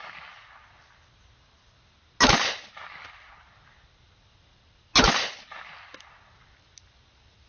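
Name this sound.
pistol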